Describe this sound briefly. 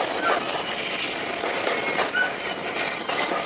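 Railway train running past, its wheels rumbling and clattering over the rail joints, with a few short, high squeaks from the wheels.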